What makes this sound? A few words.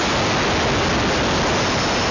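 plasma cutter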